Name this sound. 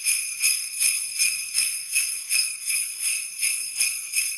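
sleigh bells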